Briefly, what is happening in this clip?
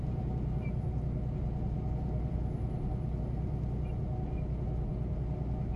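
Semi truck at highway cruising speed heard from inside the cab: a steady drone of the diesel engine and road noise.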